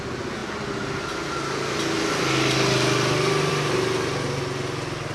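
Motor scooter engine passing close by on the street. It grows louder to a peak around the middle, then eases off a little.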